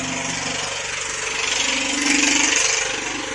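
A motor engine running steadily, a little louder about two seconds in.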